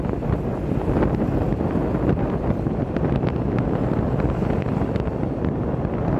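Wind noise on the microphone of a phone filming from a moving vehicle, over the steady noise of city traffic.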